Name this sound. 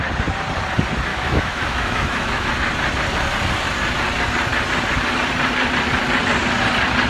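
truck engine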